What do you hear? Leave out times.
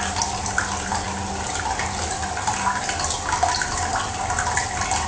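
Steady running, trickling water from an aquarium's circulation, dotted with many small drips and bubble ticks, over a faint steady hum.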